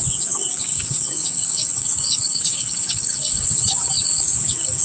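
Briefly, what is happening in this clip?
Steady, high-pitched drone of insects, with scattered faint bird chirps and a few low bumps.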